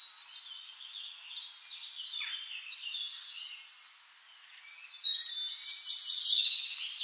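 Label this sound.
bird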